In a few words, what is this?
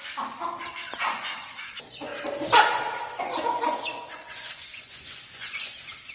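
chicken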